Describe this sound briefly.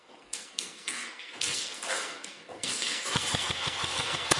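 Scattered taps and knocks.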